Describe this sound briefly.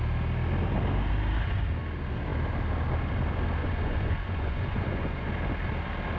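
Motorcycle engine under way.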